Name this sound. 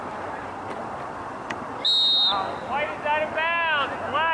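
whistle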